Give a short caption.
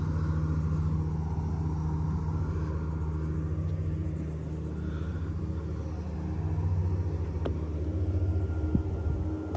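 A steady low mechanical hum with a softer rush above it that swells and fades.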